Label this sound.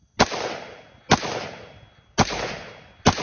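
rifle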